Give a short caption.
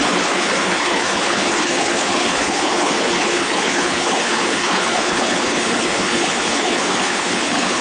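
Several robot vacuums running at once on a tile floor, a steady whir of suction motors and brushes with a faint hum.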